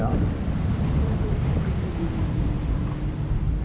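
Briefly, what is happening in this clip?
Strong storm wind gusting over the microphone in a steady rumble, with driving rain and wind-whipped chop on the water.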